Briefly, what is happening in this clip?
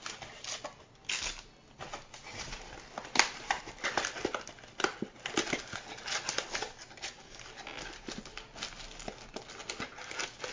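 Plastic shrink wrap on a trading-card hobby box being slit with a box cutter and torn off.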